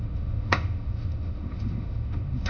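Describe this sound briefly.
Scattered light clicks and taps as parts and screws are worked into place by hand.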